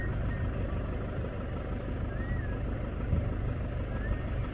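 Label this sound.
jet airliner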